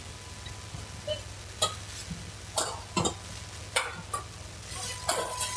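Badminton rally: rackets striking the shuttlecock, a series of about seven sharp clicks at an uneven pace, roughly half a second to a second apart.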